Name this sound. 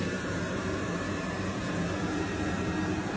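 machine hum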